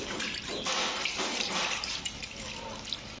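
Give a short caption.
Water sloshing and splashing as raw chicken legs are rubbed and turned by hand in a large steel pot of water.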